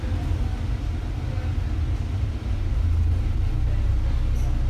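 Steady low rumble of a bus's engine and road noise heard from inside the moving bus, growing a little louder about three seconds in.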